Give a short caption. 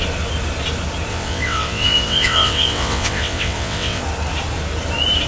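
A bird calling over and over.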